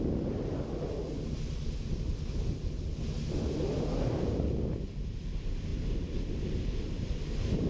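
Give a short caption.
Motor boat running at speed on open water.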